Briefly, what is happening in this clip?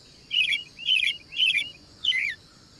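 Wild songbirds chirping and calling in quick, busy series, with two short, rapid trills of evenly spaced notes, over a faint steady high hiss.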